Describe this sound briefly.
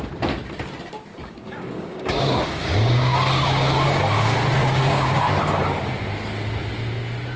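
Scuffling knocks.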